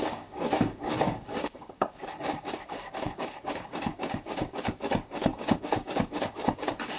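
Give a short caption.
Chef's knife chopping a shallot on a wooden cutting board.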